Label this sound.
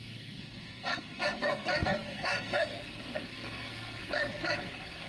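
dog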